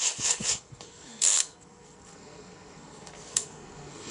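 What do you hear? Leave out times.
Hand-held power drill fitted with a 10 mm Forstner bit, run briefly.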